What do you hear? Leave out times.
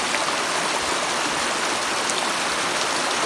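Shallow mountain stream rushing over rock slabs and around boulders: a steady, unbroken rush and splash of water.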